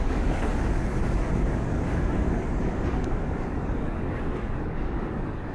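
New York City subway train pulling out of the station. A steady rumble of wheels on the rails slowly fades as the rear car moves off down the track.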